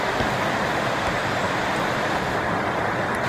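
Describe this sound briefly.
Steady rushing of a shallow stream flowing around stepping stones, with a few faint, brief high chirps scattered through it.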